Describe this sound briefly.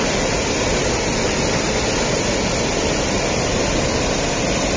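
Water pouring over a concrete river weir.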